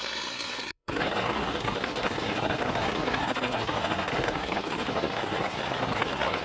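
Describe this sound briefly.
80 hp Le Rhône rotary engine of a Fokker Dr.I triplane running steadily on the ground, heard from beside the cockpit just behind the propeller.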